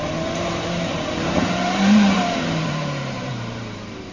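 Engine of a small cab-over pickup truck pulling up a steep, rough dirt slope. It revs up to a peak about two seconds in, then drops in pitch and fades.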